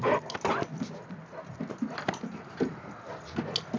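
Puppies play-fighting, an English Bulldog and a St Bernard: short dog vocal sounds, loudest in the first second, with scattered clicks and scuffles of paws on wooden boards.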